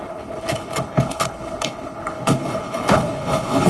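Box cutter slitting the packing tape on a cardboard box: small scrapes and clicks, a sharper crack about three seconds in, then a longer scraping cut near the end.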